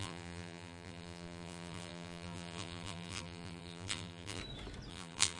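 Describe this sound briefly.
Small scattered clicks and taps of diecast model vans being handled: metal bodies, doors and plastic parts knocking against fingers and each other.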